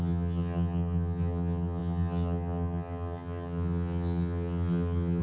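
A 175 hp outboard motor running as the boat moves along, with a steady low engine hum; it grows a little louder and steadier in pitch from a little past halfway as the throttle comes up.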